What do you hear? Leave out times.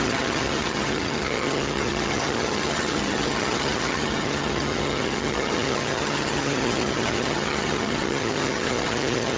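Troy-Bilt Super Tomahawk chipper shredder's 8 hp Briggs & Stratton I/C single-cylinder engine running steadily at working speed while branches are fed in and shredded. The engine runs evenly on a replacement carburetor whose main jet has been opened about a turn and a half.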